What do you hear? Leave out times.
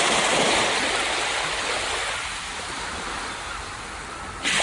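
Sea waves breaking and washing up a beach.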